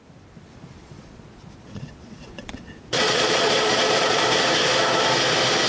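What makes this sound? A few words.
bandsaw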